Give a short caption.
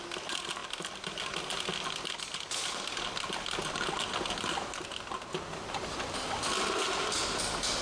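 Automatic sticker labelling machine running: dense, rapid mechanical clicking and rattling.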